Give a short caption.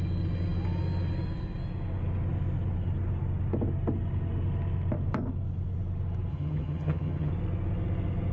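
Fishing boat's engine running with a steady, deep drone.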